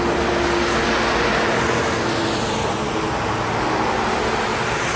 Sound effects > Vehicles
Sun Dec 21 2025
highway, road, truck